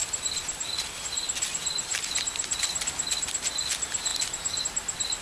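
Insects chirping: a steady pulsed chirp repeating about two to three times a second over a higher continuous trill, with scattered faint ticks.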